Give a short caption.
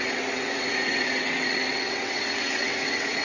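Pressure washer running steadily while its snow foam lance sprays foam: a continuous motor hum with a thin high whine over a hiss of spray. The hum shifts slightly in pitch a few times.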